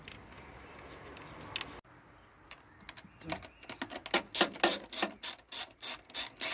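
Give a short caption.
Ratchet wrench clicking as it tightens the nut holding a heavy power cable's ring terminal on a fuse box stud.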